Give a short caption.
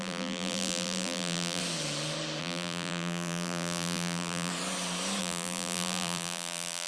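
Pulling tractors' diesel engines running at full throttle under heavy load while dragging a weight-transfer sled, the engine note shifting in pitch.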